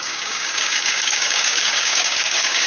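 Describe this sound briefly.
Lego electric toy train running on its plastic track: a steady motor whir with wheels rattling and ticking over the rails.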